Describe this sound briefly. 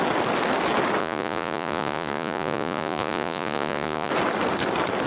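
Wind buffeting the microphone of a camera on a moving motorbike: a steady loud rush, with the motorbike's engine and road noise underneath and a few scattered light ticks.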